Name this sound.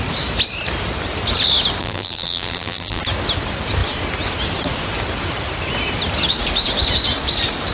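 bird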